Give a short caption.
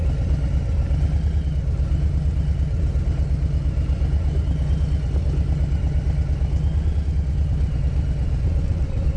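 Harley-Davidson Softail Low Rider's Milwaukee-Eight V-twin engine running at low, steady revs, a loud, even low pulsing.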